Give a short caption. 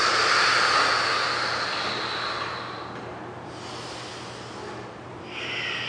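A woman breathing audibly while holding an inversion.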